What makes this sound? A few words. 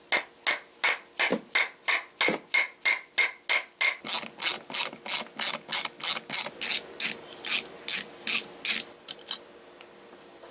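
hand tools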